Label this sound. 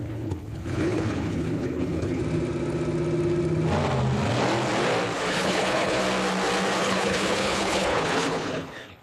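drag car engine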